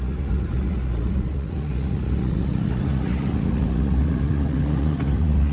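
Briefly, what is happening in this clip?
Engine and road noise heard inside a moving car's cabin: a steady low rumble.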